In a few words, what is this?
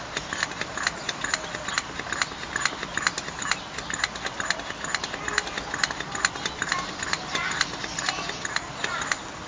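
clicking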